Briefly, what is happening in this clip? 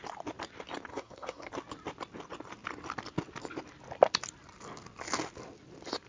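Close-miked biting and chewing of glutinous pumpkin cakes with a sesame-studded crust: irregular crisp crunches and crackles of the crust over wet chewing sounds.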